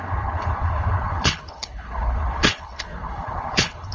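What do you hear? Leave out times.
A budget-build Ruger 10/22 semi-automatic rifle firing .22LR SK Long Range Match.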